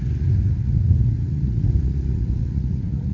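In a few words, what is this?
vehicle engine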